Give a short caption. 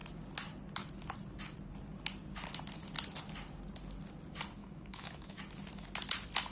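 Plastic snack-wrapper of a packet of crispy wafers crinkling and crackling irregularly as it is slid, picked up and turned over in the hands.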